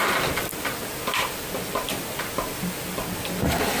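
Dapol N gauge Class 56 model locomotive on a DCC test run after repair, heard only as a few faint, irregular ticks of its wheels over the rail joints against near silence.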